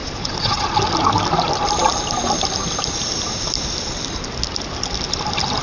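Underwater sound through a camera housing: scuba regulator exhaust bubbles gurgling and hissing, with scattered faint clicks and one sharper click about three and a half seconds in.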